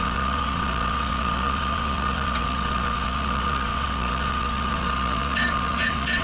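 Electric piston ring filer's motor running steadily with a steady whine while its grinding wheel takes material off the end of a stainless steel piston ring to open the ring gap. A few sharp clicks come near the end.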